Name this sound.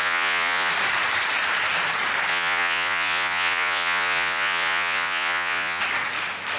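audience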